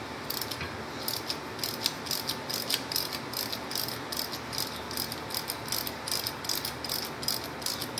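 Ratchet wrench clicking in quick, even strokes, about three a second, as it backs a bolt out of an electric golf cart motor's end cap.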